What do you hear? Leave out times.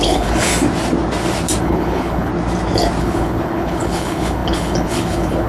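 Someone drinking from a plastic cup: a handful of short gulping and swallowing sounds, with a paper tissue rustling.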